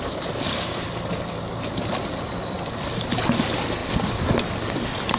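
Wind buffeting the microphone over water lapping around a small boat, with a run of sharp water slaps and splashes in the last two seconds or so.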